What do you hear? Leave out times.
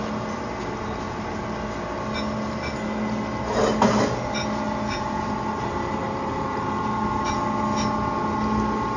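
Surface grinder running, its abrasive wheel grinding a steel differential shim on the magnetic chuck.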